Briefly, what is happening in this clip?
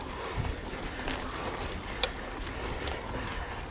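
Mountain bike riding over a dirt trail: a steady rush of tyre and wind noise with scattered sharp clicks and rattles from the bike, and wind thumping on the microphone a couple of times.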